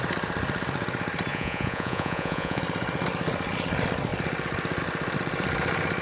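A motorboat engine running, with a fast, even rhythmic beat.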